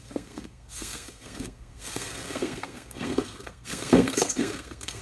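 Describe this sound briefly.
Thick slime being squeezed, stretched and kneaded by hand on a plate, making irregular sticky pops and crackles.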